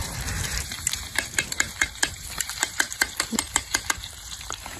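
A knife rapping the lid of a pickle jar to loosen a lid that is stuck fast: a quick run of about fourteen sharp taps, roughly five a second, that stops about a second before the end.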